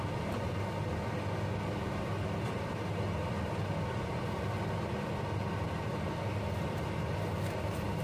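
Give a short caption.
Steady low hum of a kitchen appliance running.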